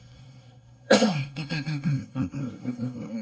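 A man's voice: after a quiet start, a sudden loud vocal sound about a second in, falling in pitch, then a quick run of short rhythmic voiced sounds.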